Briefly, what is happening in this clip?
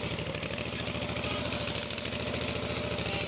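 Honda iGXV800 V-twin engine of a Stella URS100 tracked rotary brush mower running under load while cutting gorse on a slope.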